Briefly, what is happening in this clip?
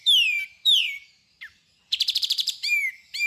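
Olive-winged bulbul (kapas tembak) singing.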